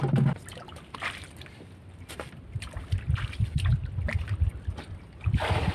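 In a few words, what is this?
water splashing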